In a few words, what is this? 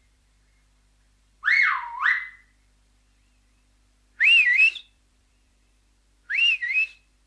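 whistle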